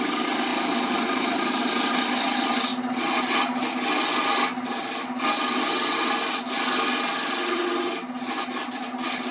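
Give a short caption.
Turning tool cutting a spinning glued-up wooden vase blank on a wood lathe: a steady scraping hiss of shavings peeling off, broken now and then by brief gaps.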